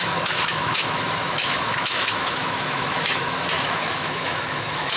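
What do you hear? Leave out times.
Busy street-food stall ambience: a steady din of crowd chatter and passing traffic.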